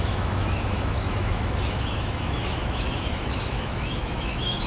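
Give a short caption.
Outdoor ambience: a steady low background rumble with small birds chirping.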